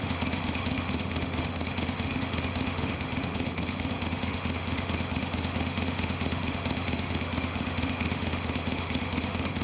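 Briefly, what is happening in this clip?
2001 Harley-Davidson Sportster 883's air-cooled V-twin engine.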